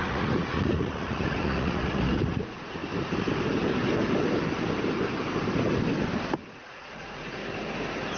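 Loud, uneven low rumble of outdoor noise on a handheld camera's microphone, with traffic in it. A sharp click comes about six and a half seconds in, after which the noise is much quieter.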